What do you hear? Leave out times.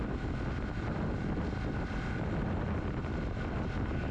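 1982 Yamaha XS400 Maxim's air-cooled parallel-twin engine running hard at road speed.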